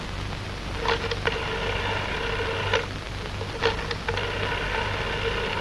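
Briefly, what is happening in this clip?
Rotary telephone being dialled.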